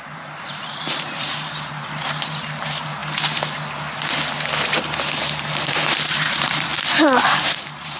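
Footsteps through dry grass and dead stalks, the stems crackling and rustling underfoot. The crackles are faint at first and come thicker from about three and a half seconds in.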